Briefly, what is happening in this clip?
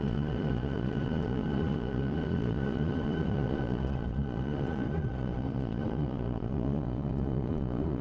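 Boeing 737-600's CFM56-7B jet engine and the rumble of the landing roll, heard from inside the cabin.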